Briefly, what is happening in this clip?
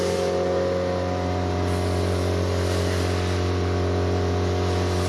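Multi-Vac portable vacuum loader running steadily, its blower humming while air rushes through the suction wand as it pulls in loose, moist hay feed off a concrete floor.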